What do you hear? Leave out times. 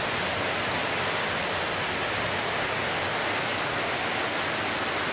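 Heavy rain pouring down in a loud, steady hiss.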